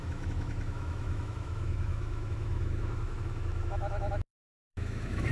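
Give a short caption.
Car engine running with a steady low rumble.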